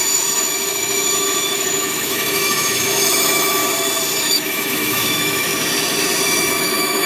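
Bandsaw running steadily while its blade cuts a tight curve in plywood, with the cutting hiss growing louder twice as the blade bites into the wood.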